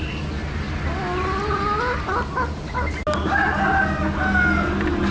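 Rooster crowing: one long call starting about a second in, then a second long call near the middle.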